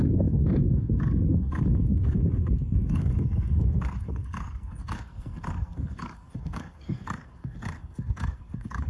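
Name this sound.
horse hooves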